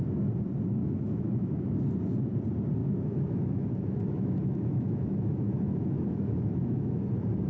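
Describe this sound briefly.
Steady cabin noise of a Boeing 787-10 in flight, the constant low rush of airflow and engines heard from an economy seat, with a few faint clicks.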